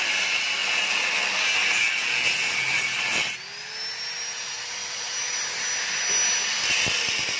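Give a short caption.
Electric angle grinder with a cutting disc cutting through a steel motorcycle exhaust pipe, a steady grinding hiss.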